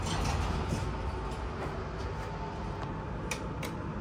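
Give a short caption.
1992 Fujitec lift car.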